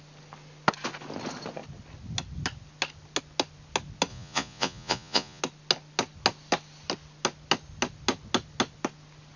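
Tent peg being hammered in at the corner of a ground tent: a run of about twenty sharp, evenly spaced taps at roughly three a second, after a brief rustle of handling.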